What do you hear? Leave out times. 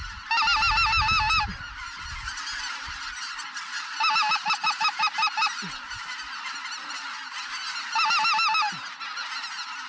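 A large flock of Canada geese honking as it approaches. Over the steady din come four loud bursts of rapid clucking honks close by.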